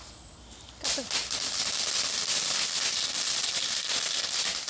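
A ground fountain firework (flower pot) catches about a second in and sprays sparks with a loud, steady crackling hiss.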